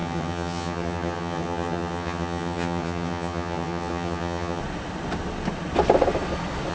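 Volvo FH lorry's diesel engine running at low speed, a steady rumble with a low hum heard from inside the cab as the truck creeps along a rough farm track. A brief pitched sound comes about six seconds in.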